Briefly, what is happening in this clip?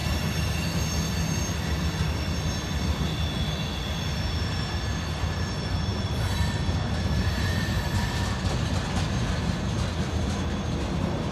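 Freight train cars rolling through a grade crossing: a steady low rumble of wheels on rail.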